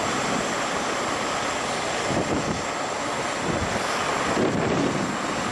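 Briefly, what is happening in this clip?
Boeing 777-300ER's GE90 jet engines at takeoff thrust as the airliner lifts off and climbs away, mixed with heavy wind buffeting on the microphone.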